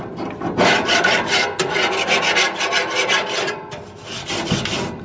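An all-metal grill brush, wire bristles and scraper edge, scrubbing back and forth over metal grill grates in quick rasping strokes, with a brief quieter stretch about four seconds in.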